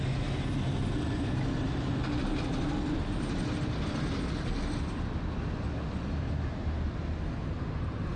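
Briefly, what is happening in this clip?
Heavy diesel traffic: a loaded Mack Granite tandem dump truck drives past.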